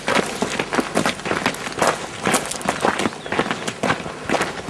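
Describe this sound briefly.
Footsteps of people walking down a forest trail.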